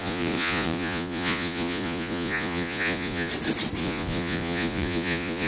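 Miniature schnauzer scratching hard at a bedsheet with its front paws: a quick, irregular run of rubbing, scraping strokes on the fabric, with one louder stroke about half a second in.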